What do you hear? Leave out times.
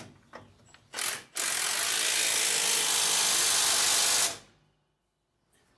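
A few clicks of handling, a short burst.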